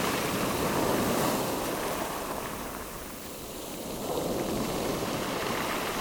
Criel-sur-Mer, France - The sea at Mesnil-Val beach
Sound of the sea, with waves lapping on the pebbles, at the Mesnil-Val beach during high tide. Lot of wind and lot of waves !